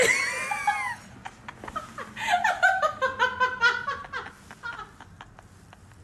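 A person laughing: a run of quick laughs falling in pitch about two and a half to four and a half seconds in.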